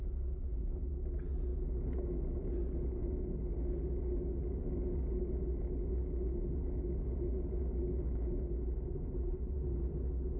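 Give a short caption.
Steady wind rush and rumble on a handlebar-mounted camera's microphone as a road bike rolls along asphalt, with the hum of the tyres on the road underneath.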